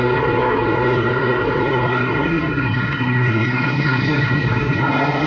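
Locomotive air horn sounding a long, steady chord as EMD SD40 diesel locomotives lead a freight train toward a grade crossing, over the rumble of their diesel engines. The horn's chord shifts about five seconds in.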